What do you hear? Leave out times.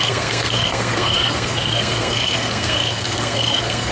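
Night-time tropical-storm ambience: a steady hiss of rain and wind with a low hum underneath.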